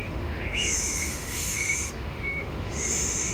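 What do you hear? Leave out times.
Several small songbirds chirping and singing, scattered calls all through, over a steady low background rumble.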